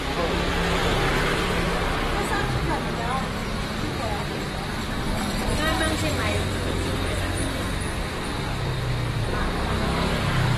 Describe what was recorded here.
In the alley, Vegetable vendors, traffic sound